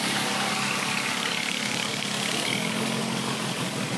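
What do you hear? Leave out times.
A vehicle engine running at low revs: a steady low hum that shifts slightly in pitch, over a constant background hiss.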